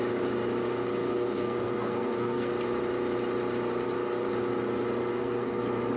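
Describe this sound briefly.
Drill press running with a steady motor hum while the bit bores through a stack of glued plywood squares.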